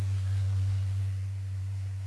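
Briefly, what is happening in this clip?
A low, steady pure tone, the note driving a stretched membrane strewn with Lycopodium powder.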